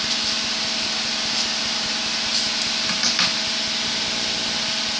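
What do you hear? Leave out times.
Steady electrical hum and hiss from a sewer inspection camera rig, with a few sharp clicks spread through it as the camera head is pulled back along the drain pipe.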